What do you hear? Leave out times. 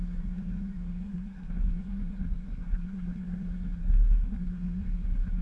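Cockpit noise of an Airbus A320 taxiing: a steady droning hum with an uneven low rumble from the engines at idle and the aircraft rolling over the concrete.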